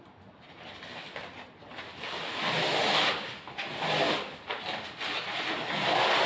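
Wallpaper being peeled and torn off a wall by hand: a few rasping pulls that grow louder, the longest and loudest near the end.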